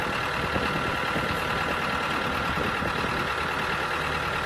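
New Holland TT75A tractor's diesel engine idling steadily, with an even hum. A solenoid valve has just switched it onto preheated B100 biodiesel made from animal fat, and the engine's sound gives no sign of the change.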